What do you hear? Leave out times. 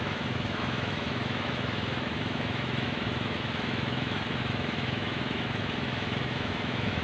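Kolecer, wooden propellers on tall bamboo poles, spinning in strong wind and giving a steady, evenly pulsing hum over a constant rush of wind.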